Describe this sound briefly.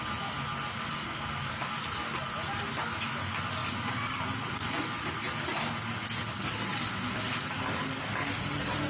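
Ground meat sizzling as it fries in a stainless steel skillet, stirred and scraped with a utensil, with scattered clicks of the utensil against the pan.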